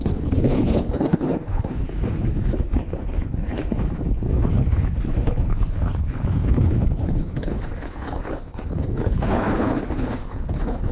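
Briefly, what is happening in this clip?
Mountain bike riding down a snowy trail, heard through a chest-mounted action camera: a continuous rush of wind on the microphone, with tyre noise over snow and the bike rattling over bumps.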